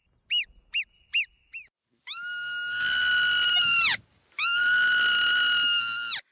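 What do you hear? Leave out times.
Marmot calls.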